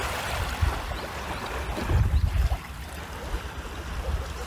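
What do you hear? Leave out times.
Wind blowing across the microphone: a steady rushing hiss with irregular low buffeting thumps.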